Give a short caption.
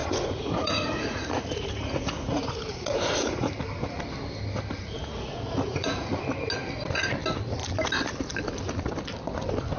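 Metal fork and spoon scraping and clinking against a ceramic plate while gathering up fried noodles.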